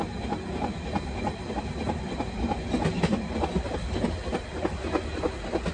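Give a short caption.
Metre-gauge narrow-gauge train rolling along at speed: a steady rumble of wheels on rails, with scattered sharp clicks over rail joints.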